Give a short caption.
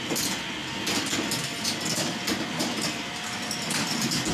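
K'NEX ball machine running: plastic balls clicking and clattering along the plastic tracks and lifts, over the steady hum of the lift motors, with many sharp clicks throughout.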